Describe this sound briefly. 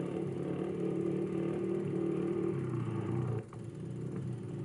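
Single-cylinder four-stroke 250 cc trail bike engines running under throttle at fairly steady revs.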